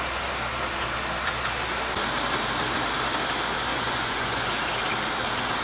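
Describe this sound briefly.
Engine of a tracked rice combine harvester running steadily.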